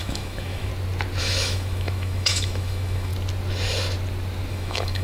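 Close-miked hand-eating sounds: fingers scooping biryani rice in an aluminium foil tray, with soft squishy mouth and chewing noises, over a steady low hum. A sharp click just before two and a half seconds in is the loudest sound, and two short hissy puffs come about one and a half and three and a half seconds in.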